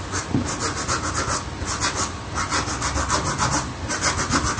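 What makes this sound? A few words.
pencil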